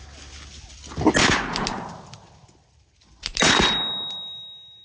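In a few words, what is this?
gunshot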